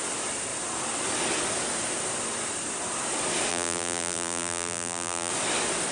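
Concept2 indoor rower's air-resistance flywheel whooshing under hard rowing, the rush swelling with each drive and easing on the recovery, about one stroke every two seconds.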